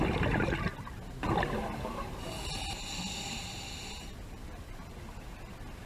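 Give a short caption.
Scuba diver breathing through a regulator underwater.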